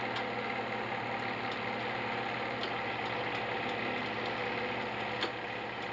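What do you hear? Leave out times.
A slow-pull test rig's motor runs steadily while drawing a rescue toboggan end to end under load.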